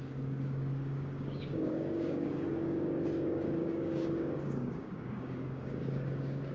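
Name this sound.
drone and birds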